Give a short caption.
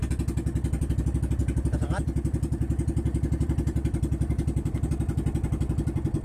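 A small fishing boat's engine running at a steady speed just after being started, with a fast, even chugging pulse.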